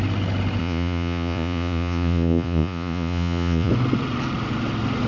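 Tiller-steered outboard motor running steadily, driving a small boat under way, with wind on the microphone.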